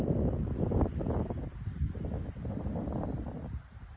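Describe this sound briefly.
Wind buffeting a phone's microphone in uneven gusts.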